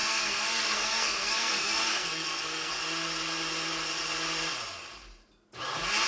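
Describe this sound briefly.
HomGeek 750W countertop blender's motor and six steel blades running steadily, churning milk, ice and apple pieces in its glass jug.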